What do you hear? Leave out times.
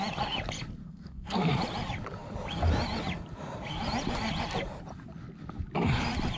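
Hard, strained grunts and exhalations from an angler pumping and reeling against a heavy fish on a slow-jigging rod.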